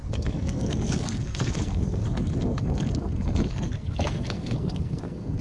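Steady low wind rumble on the action-camera microphone, with water against a kayak hull and scattered small knocks and clicks of gear being handled.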